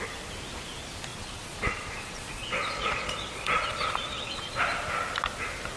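A deer giving several short alarm barks as it flees into the trees, with a sharp click about five seconds in.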